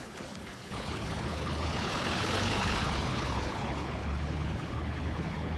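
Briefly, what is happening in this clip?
Street traffic with a bus engine running close by.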